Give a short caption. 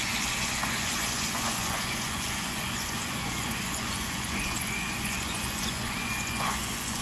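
Corn tortilla frying in hot oil in a skillet: a steady, faint sizzle.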